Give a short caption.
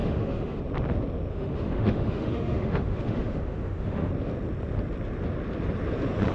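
Wind buffeting the microphone of a camera on a moving road bicycle: a steady low rumble with a few sharper gusts.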